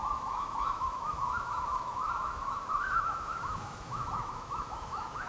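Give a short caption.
A pair of kagus singing together.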